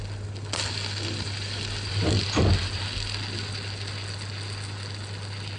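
Pop-it fidget spinner whirring on its centre bearing after a flick: a click about half a second in, then a steady high whir that cuts off abruptly near the end when it is stopped.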